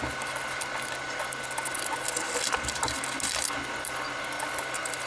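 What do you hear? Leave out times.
Scissors cutting through black chart paper: a run of short, irregular snips and crackles as the blades close through the paper, with the sheet rustling as it is turned.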